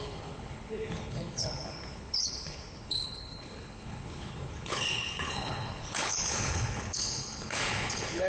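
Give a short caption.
Badminton rally in a sports hall.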